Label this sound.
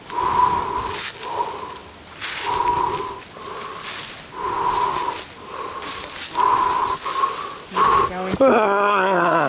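footsteps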